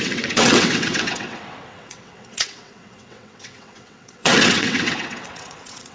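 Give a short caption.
Black powder pistols firing at uneven intervals from several shooters, about a dozen shots, some in quick pairs, each with a long fading echo.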